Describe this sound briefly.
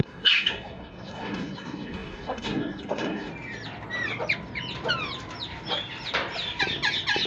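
A flock of Indian ringneck parrots calling together, many short screeching and chattering calls overlapping without a break.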